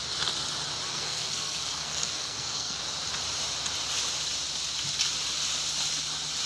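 Steady outdoor forest ambience: an even high-pitched hiss with a faint low hum, a sharp click right at the start and a few faint ticks and rustles.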